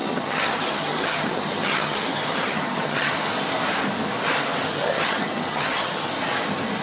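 1926 Maffei two-cylinder steam engine of a paddle steamer running, a steady hissing that swells in a regular beat about twice a second.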